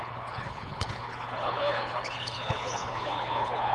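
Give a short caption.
Indoor volleyball play in a large, echoing hall: scattered ball hits and bounces, short high shoe squeaks on the court, and players' voices calling, over a steady low hum.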